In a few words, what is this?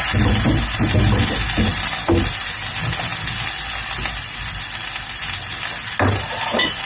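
sizzling pan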